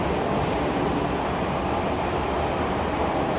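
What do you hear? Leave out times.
Express train passing through an underground station at speed without stopping.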